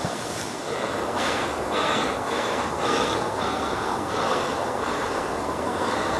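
A young man's faint, quick breathing through an open mouth, a breath about every half second.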